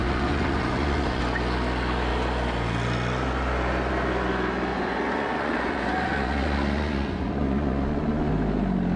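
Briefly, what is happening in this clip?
RK 24 subcompact tractor's three-cylinder diesel engine running steadily as it grades dirt with its loader bucket.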